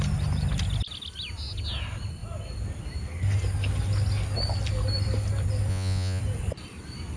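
Outdoor ambience: small birds chirping now and then over a steady high insect drone, with a steady low hum underneath that drops away for about two seconds near the start.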